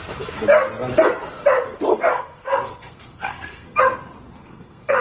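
Large dog barking in a quick run of about nine short, sharp barks, roughly two a second, eager for a bowl of raw chicken held just above it.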